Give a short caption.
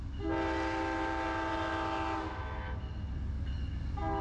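Amtrak passenger locomotive's air horn sounding three long chord blasts as the train pulls in, over the steady rumble of the diesel locomotives and wheels on the rails.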